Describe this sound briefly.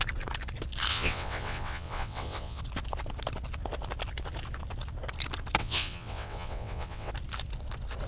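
Close-miked eating sounds: a hand squishing and mixing oily biryani rice, with wet chewing and mouth smacks. Many small sharp clicks run all through, over a steady low hum.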